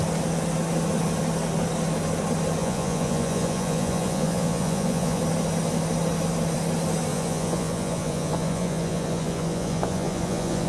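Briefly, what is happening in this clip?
BMW Alpina B10 V8S's 4.8-litre V8 idling steadily, a constant even hum with no revving.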